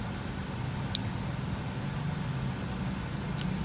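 A steady low machine hum, with two faint light clicks, one about a second in and one near the end.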